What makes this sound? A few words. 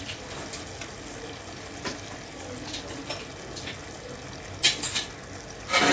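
cooking pan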